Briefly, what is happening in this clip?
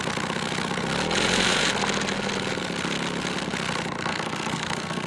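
A two-stroke scooter engine running at low road speed, its pitch wandering up and down as the throttle changes.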